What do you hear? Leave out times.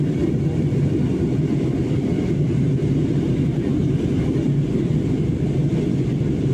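Steady cabin noise of a jet airliner in flight: a dense, even low drone of engines and rushing air, heard from inside the cabin.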